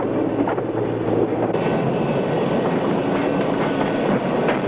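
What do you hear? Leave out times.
Cargo-handling machinery running steadily, with metal clanks and rattles as netted cargo pallets are moved over the aircraft's roller floor.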